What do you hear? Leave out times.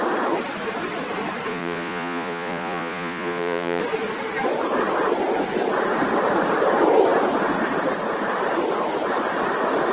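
Steady rushing roar of an Airbus A321neo's jet engines as the airliner flies over low on approach with its gear down.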